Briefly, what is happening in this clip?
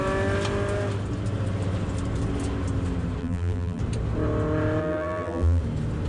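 Toyota 86 (ZN6) with its FA20 2.0-litre flat-four engine, heard from inside the cabin accelerating hard.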